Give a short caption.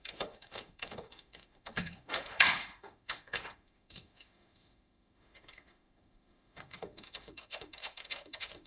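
Cable connectors being unplugged from a projector's rear connector panel: plugs and latches clicking and knocking against the panel, cables rattling. The clicks come in quick bursts with short pauses between.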